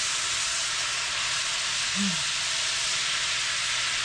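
Garlic sizzling in melted butter in a frying pan, a steady hiss.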